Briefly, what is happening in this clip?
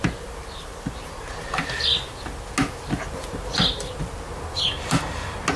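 Scattered light clicks and clinks of steel parts being handled in a Peugeot BE4 manual gearbox during disassembly, with short bird chirps in the background.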